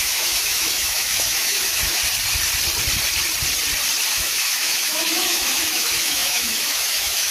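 Steady hiss of running water from a pond fountain, with faint voices of people in the distance.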